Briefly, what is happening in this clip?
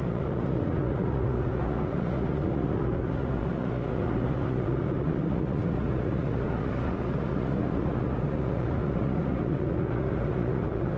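Motorboat engine running steadily under way, with wind and water noise.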